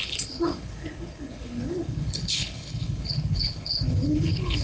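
A few small sharp metallic clicks as a circlip is handled on a tractor hydraulic pump's drive shaft, the loudest about half a second in. Faint bird chirps sound underneath.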